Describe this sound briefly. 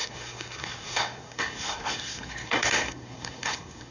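Leather card holder edges sanded on a sanding block.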